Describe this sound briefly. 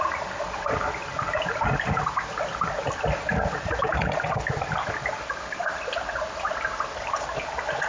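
Shallow stream water trickling and babbling over stones, with a couple of sharper knocks or splashes.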